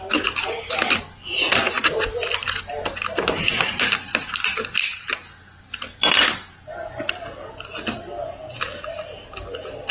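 Quick scratching and scraping strokes and light clicks as chalk pastel sticks are handled in their plastic tray, busiest in the first half, with one louder scrape about six seconds in.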